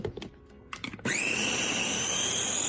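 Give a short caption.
Small electric food chopper grinding a coarse masala paste of onion and coconut, in two pulses. A few clicks as it is handled.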